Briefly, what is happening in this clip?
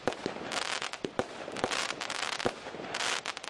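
A 200-shot, 20 mm consumer firework cake firing in a steady barrage.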